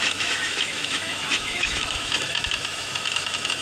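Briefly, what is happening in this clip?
Outdoor ambience: scattered small clicks and crunches, like footsteps and handling on gravelly ground, over a faint steady high hum.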